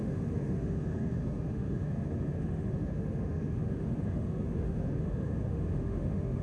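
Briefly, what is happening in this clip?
Steady, loud engine and airflow noise heard inside the cabin of an Airbus A320 at take-off thrust, running on unchanged through lift-off and the initial climb.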